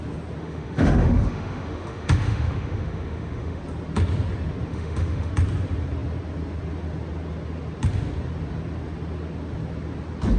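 A basketball hitting the hoop about half a second in after a jump shot, then bouncing and being dribbled on a hardwood gym floor: a handful of separate thuds that echo in the large hall, over a steady low hum.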